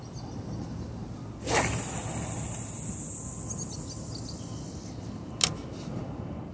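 Fishing line hissing off a spinning reel as a metal lure is cast, starting suddenly about one and a half seconds in and fading away over a couple of seconds. A single sharp click follows about five and a half seconds in.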